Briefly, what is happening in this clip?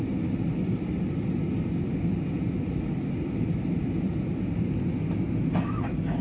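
Steady cabin noise of a passenger jet in flight: engine and airflow noise heard from inside the cabin, even and unchanging.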